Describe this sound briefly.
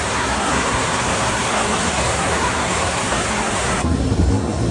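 Water rushing over a concrete spillway, a steady loud hiss of churning water.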